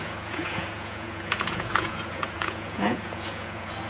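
Fine salt poured from a plastic bag into a ceramic pickling jar onto eggplants: light crackling of the bag and falling grains, with a quick run of sharp ticks for about a second around the middle.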